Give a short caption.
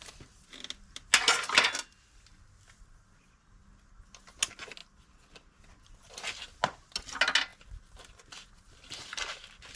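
Potting soil scraping and rustling as it is worked in around an azalea's roots in a bonsai pot, in short irregular bursts, with a couple of sharp clicks from metal bonsai tools.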